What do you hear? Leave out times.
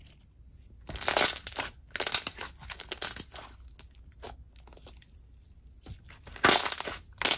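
Hands squishing, folding and pressing a thick jelly slime, giving wet crackling pops.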